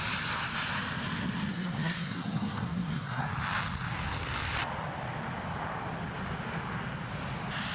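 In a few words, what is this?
jet engine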